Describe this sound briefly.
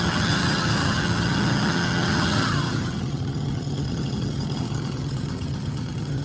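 Husqvarna chainsaw running, revved up and let back down to idle several times, with its pitch rising and falling.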